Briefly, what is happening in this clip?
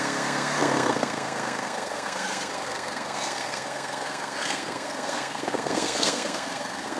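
Motorcycle engine running while riding, its note rising and falling with the throttle.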